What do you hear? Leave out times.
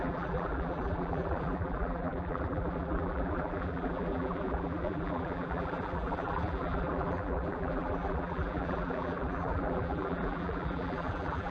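Loud, steady wind rushing over the microphone of a paraglider in flight.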